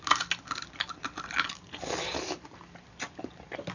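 Close-miked eating: crunchy bites and chewing of watermelon and deep-fried pork knuckle. A sharp crunch comes about a third of a second in, and a longer crunching bite comes around two seconds in, with small mouth clicks between.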